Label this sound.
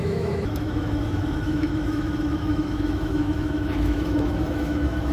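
machine hum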